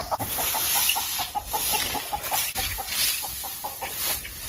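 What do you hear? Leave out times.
Hens clucking, with the scratchy rustle of a rake and pitchfork dragged through dry grass and straw.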